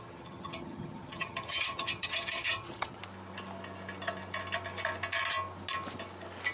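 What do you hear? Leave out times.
Steel clutch parts (pressure plates, clutch disc and flywheel) clinking and clattering against each other and the pavement as they are handled, in irregular bursts of sharp metallic clicks.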